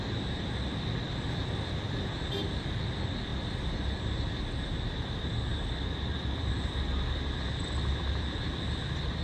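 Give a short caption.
Night ambience: a steady, high-pitched chorus of night insects with a faint chirp repeating regularly, over a low rumble of distant road traffic.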